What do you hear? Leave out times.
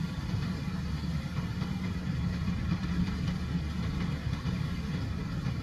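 Rice combine harvester's diesel engine running steadily as the machine cuts ripe rice, a steady low drone.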